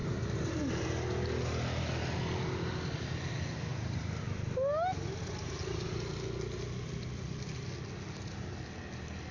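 Steady rain falling, with one cat meow about halfway through, a short call rising in pitch.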